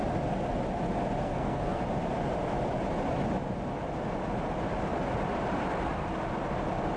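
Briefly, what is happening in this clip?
Car road noise heard from inside the cabin: a steady rumble of tyres and engine with a faint constant hum, while driving into and through a road tunnel.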